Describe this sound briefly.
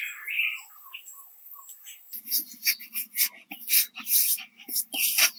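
Hands pressing and patting wet mud into place.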